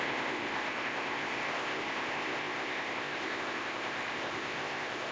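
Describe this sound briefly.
Heavy rain falling on a spandek metal roof lined with a foil sound-damping layer, heard from beneath: a dense, steady hiss.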